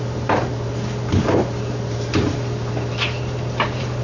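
Kitchen items being handled and set down on a counter: a few light knocks and clicks, the loudest a close pair about one and a half seconds in, over a steady low hum.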